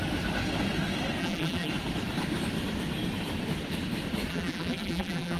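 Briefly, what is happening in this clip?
Tank cars and flatcars of a long mixed freight train rolling past, their steel wheels running steadily on the rails with rapid clicking.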